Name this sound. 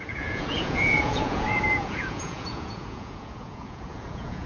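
ambient noise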